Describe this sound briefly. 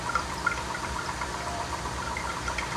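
Aquarium airline bubbling in a small tank: a steady stream of air bubbles rising and popping at the water surface, heard as continuous light bubbling with scattered small pops, over a steady low hum.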